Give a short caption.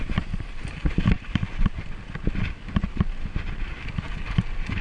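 Drop-bar bicycle clattering over a rough, muddy dirt track: a constant stream of irregular knocks and rattles from the bumpy ground, over a steady low rumble.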